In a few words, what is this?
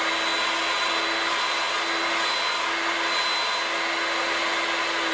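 router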